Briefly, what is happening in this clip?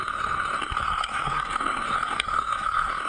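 Dirt bike engine running steadily under load on a rough trail, with many short knocks and rattles from the bumps.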